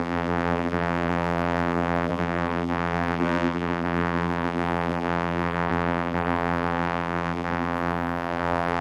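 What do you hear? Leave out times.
Steady road traffic: cars and buses passing close by, a continuous wash of tyre noise with engine hum rising and fading as vehicles go past.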